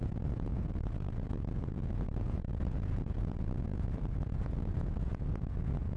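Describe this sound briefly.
Steady low rumble of a moving car's road and wind noise, even throughout, with no engine pitch or motor whine standing out.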